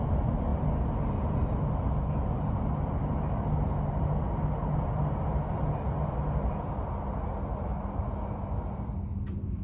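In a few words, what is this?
train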